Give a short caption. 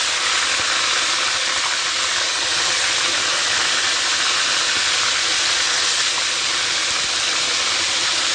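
Whole sea fish frying in a wok of hot oil: a steady sizzle.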